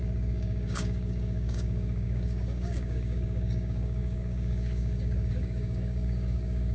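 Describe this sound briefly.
Steady low hum of the fishing boat's engine running.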